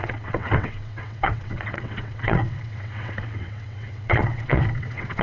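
Sharp wooden knocks and clatter, about six in all, as lids and slats are fitted onto wooden specimen boxes, over a steady low hum.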